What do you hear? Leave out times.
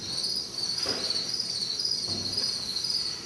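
Crickets chirping in a steady, evenly pulsed rhythm.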